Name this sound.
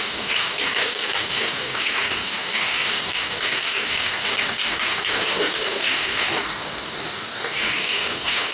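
spray can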